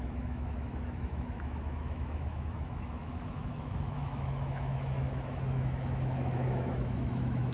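Steady low engine rumble with a constant hum, a deeper hum building up and getting louder from about halfway in.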